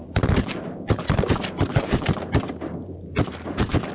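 A volley of shotgun fire from several semi-automatic 12-gauge shotguns shooting together: about fifteen sharp shots in quick, overlapping succession, thickest in the first two and a half seconds, then a few last, spaced shots near the end.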